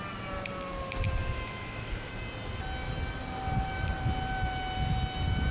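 Whine of a small RC plane's 2205 brushless electric motor spinning a three-bladed 5 x 4.5 propeller in flight. The pitch slides slowly down over the first two seconds, then holds at a higher steady pitch from about three seconds in as the throttle changes.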